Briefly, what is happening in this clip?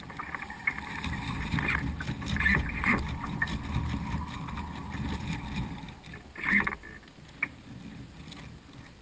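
Water lapping and washing along the hull of a radio-controlled sailing yacht, heard from a camera on its deck, with low wind rumble on the microphone and a few sharp ticks.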